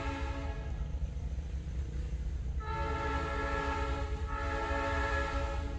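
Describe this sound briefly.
Train horn blowing a chord in long blasts.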